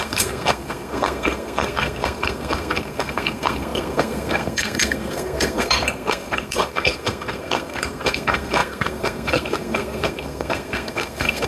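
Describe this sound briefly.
A person chewing and crunching food in a dense, irregular run of sharp crunches and clicks.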